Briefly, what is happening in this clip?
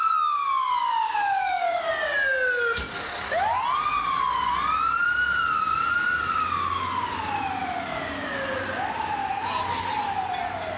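FDNY fire truck siren wailing as the rigs turn out on a call: a long, slowly falling wail.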